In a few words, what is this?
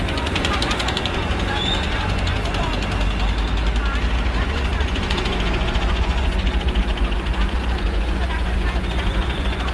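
military vehicle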